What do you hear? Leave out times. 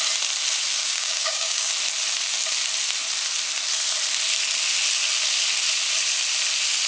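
Chicken thigh fillets sizzling in hot olive oil in a cast-iron skillet as they sear, with a few short clinks of metal tongs against the pan.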